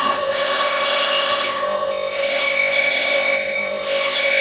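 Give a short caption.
CNC milling machine's high-speed spindle running and cutting aluminium: a steady high whine.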